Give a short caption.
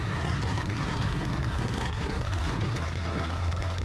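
IMCA stock car's V8 engine running hard under race load, heard from inside the cockpit, very loud. Its note rises and falls a few times with the throttle through the turns.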